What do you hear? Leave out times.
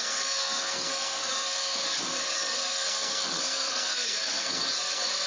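Handheld angle grinder grinding metal and throwing sparks: a steady harsh rasp with a constant whine.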